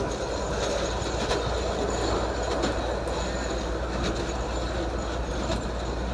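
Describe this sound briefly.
CTA Green Line 'L' train running at a steady speed along elevated steel track, heard from inside the car: a continuous rumble with scattered wheel clicks over the rail joints.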